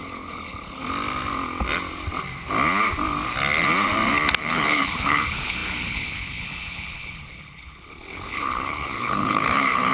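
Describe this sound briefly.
Motocross bike engine revving up and falling back again and again as the rider accelerates, shifts and rolls off around the track.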